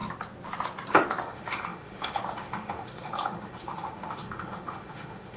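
Typing on a computer keyboard: irregular key clicks, several a second, with one louder keystroke about a second in.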